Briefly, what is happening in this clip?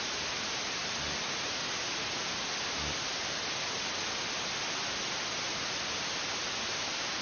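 TV static: a steady, even hiss of white noise, brightest in the high end, holding the same level throughout.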